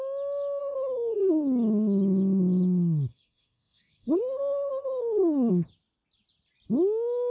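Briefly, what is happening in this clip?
Female domestic cat giving three long annoyed grumbling calls.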